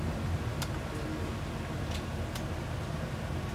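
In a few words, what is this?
fridge door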